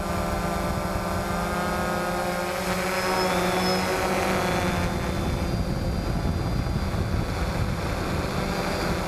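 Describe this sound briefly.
DJI Phantom quadcopter's four electric motors and propellers running steadily, picked up by the camera on board, with a heavy rumble of prop wash and wind.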